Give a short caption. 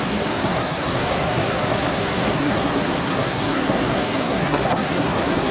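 Rushing water from a rocky river's rapids, a steady hiss that grows louder and louder.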